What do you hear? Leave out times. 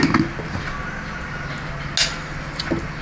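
Metal spoons knocking, clicking and scraping against a wooden mortar as a dressing is stirred in it, in irregular taps of varying loudness.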